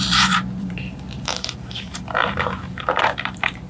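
Paper pages of a hardcover picture book rustling and scraping in short bursts as the open book is handled, the strongest just at the start.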